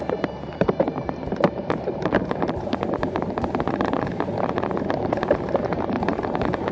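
Cyclocross bike ridden fast over a bumpy dirt and pine-needle trail: steady tyre and wind rumble on the microphone, with a dense run of rattling clicks and knocks from the jolting bike.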